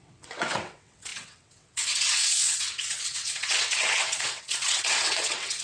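Foil booster pack wrapper being torn open and crinkled, starting suddenly about two seconds in and going on as a dense crackling rustle. A couple of soft taps of cards being set down come before it.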